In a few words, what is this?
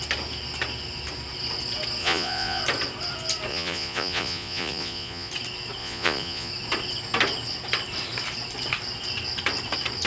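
rooster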